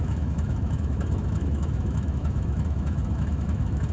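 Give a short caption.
GE ES44AC locomotive's GEVO-12 V12 four-stroke diesel engine idling steadily, a deep, even sound.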